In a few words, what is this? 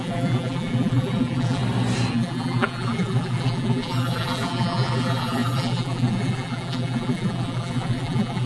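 desktop computer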